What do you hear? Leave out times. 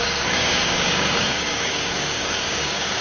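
Small benchtop table saw running and cutting through wooden strips, its motor humming steadily, the sound changing abruptly a few times.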